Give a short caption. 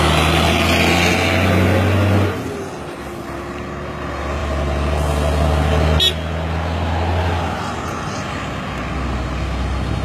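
Scania 'Jacaré' truck's diesel engine running, its pitch climbing and dropping several times as it revs, with two sharp clicks.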